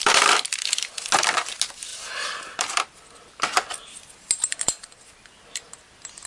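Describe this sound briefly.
Clear plastic packaging being crinkled and torn open by hand.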